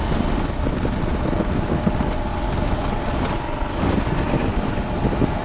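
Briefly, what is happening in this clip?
Motorcycle engine running steadily while riding, with wind rumbling on the rider's microphone.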